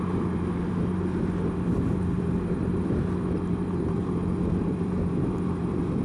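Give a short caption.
Honda Dio scooter engine running at a steady pitch while riding, heard from the scooter itself over road and wind noise.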